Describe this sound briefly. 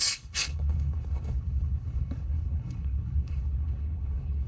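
Aerosol carburetor cleaner sprayed through a thin straw into the chainsaw carburetor's ports in short hissing blasts.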